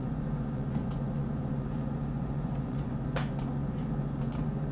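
Computer mouse clicks, a few quick pairs with the loudest about three and a half seconds in, over a steady low hum from the computer.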